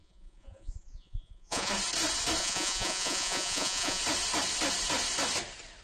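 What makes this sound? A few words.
car starter motor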